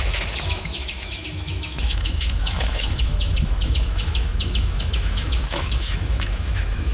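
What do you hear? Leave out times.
Damp washed clothes and a patchwork quilt being handled and hung over a brick wall to dry: fabric rustling and flapping, with scattered short ticks and a steady low rumble.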